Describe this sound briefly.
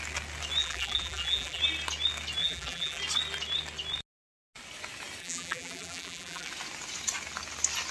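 Steady rain falling and pattering, with a bird chirping in short quick runs now and then.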